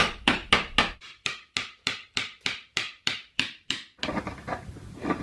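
Wooden mallet striking the handle of a wood-carving chisel in quick, even blows, about five a second, as the chisel cuts into Japanese cypress (hinoki). Near the end the blows stop and give way to fainter, irregular scraping and light tapping of a chisel pared by hand.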